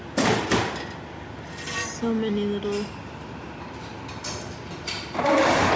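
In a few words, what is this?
knock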